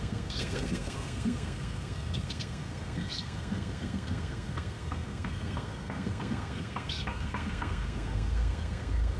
Pankebecken, Berlin - flaps of crows' wings, bike with trailer passing by, airplane.
[I used the Hi-MD-recorder Sony MZ-NH900 with external microphone Beyerdynamic MCE 82]